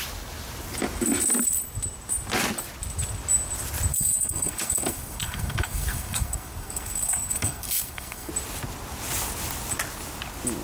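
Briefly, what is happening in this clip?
Clicks and rattles of hands working at a scooter's wiring.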